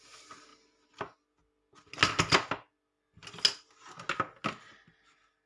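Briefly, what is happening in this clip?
Containers and other things being picked up and set down on a kitchen countertop.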